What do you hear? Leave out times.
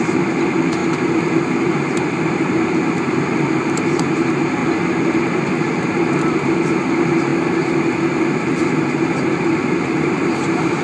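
Inside the cabin of a Boeing 747 after landing: the engines' steady hum and rumble as the jet slows on the runway and turns off to taxi.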